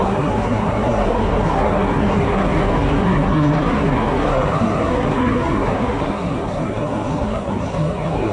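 Airbus A400M Atlas in flight: the drone of its four turboprop engines and propellers, with a steady low hum, swelling to its loudest about four seconds in and then easing off slightly.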